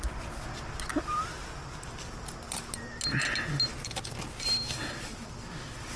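Metal climbing gear clinking: carabiners and protection on the rack jingling and clicking as a carabiner is handled and clipped into a placement, with scattered sharp clicks and a short burst of rustling just after the start.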